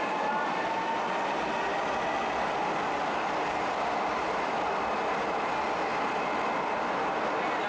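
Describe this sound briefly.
Docklands Light Railway B2007 Stock train running through a tunnel, heard from inside the car: a steady rumble of wheels on rails under a whine.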